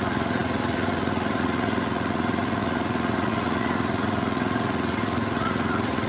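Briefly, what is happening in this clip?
An engine running steadily at constant speed, an even hum that does not change.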